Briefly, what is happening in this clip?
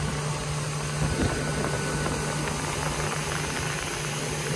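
Fishing boat's outboard motor running at a steady pitch while the boat is underway.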